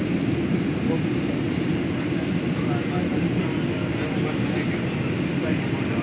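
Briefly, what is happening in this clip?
Steady low rumble of an airliner cabin, the even noise of the aircraft heard from a passenger seat, with faint voices of other passengers talking.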